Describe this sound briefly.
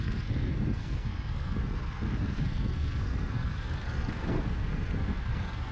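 1978 Ford 2600's 2.6-litre three-cylinder diesel engine idling steadily, a continuous low rumble.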